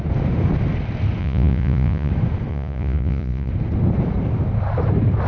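Wind buffeting a helmet camera's microphone: a loud, steady low rumble that turns briefly harsher about four and a half seconds in.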